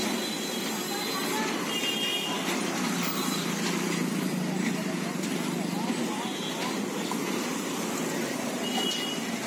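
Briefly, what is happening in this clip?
Steady rumble of a turning carousel platform carrying ride-on toy cars.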